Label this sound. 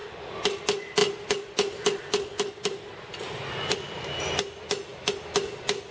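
hammer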